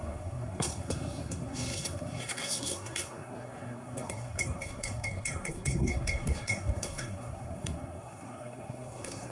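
A dinner plate clinking and scraping as fingers pick food from it, with a run of quick light clinks about four to seven seconds in. A couple of dull knocks against the table come in between.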